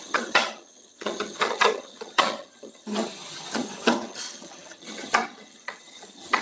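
Clear plastic refrigerator door shelves being slotted back onto the door: a string of irregular sharp plastic clicks and knocks.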